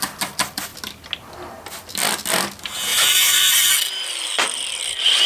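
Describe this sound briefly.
Ryobi 18V brushless cordless angle grinder with a cutoff wheel cutting through quarter-inch-thick steel tubing in three long passes. Each pass ends with the grinder's whine falling away as the wheel spins down. In the gaps there are scattered clicks and knocks.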